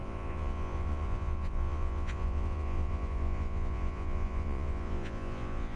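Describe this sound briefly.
2003 Rheem Classic 1.5-ton heat pump's outdoor unit running in heat mode: compressor and condenser fan making a steady low hum with several steady tones.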